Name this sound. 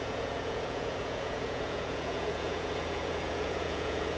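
dozer engine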